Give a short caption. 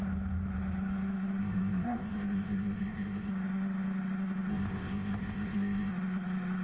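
XTM Rail RC buggy's motor running, its pitch wavering up and down with the throttle, while the tyres rumble over gravel.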